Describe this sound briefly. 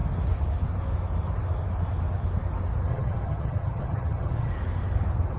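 Steady high-pitched insect chorus of crickets in the grass, over a low rumble.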